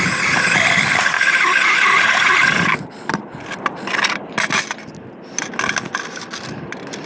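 DeWalt cordless drill running steadily for about three seconds, its bit cutting through the plastic floor of a rooftop junction box. It then stops suddenly, and scattered clicks and knocks of hard plastic being handled follow.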